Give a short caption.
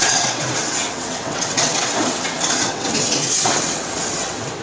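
CNC rebar stirrup bending machine running.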